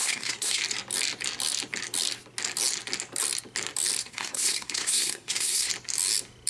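Ratcheting screwdriver with a 7/32 socket backing out a door-panel retaining bolt: quick runs of ratchet clicking on each back-swing, about three strokes a second.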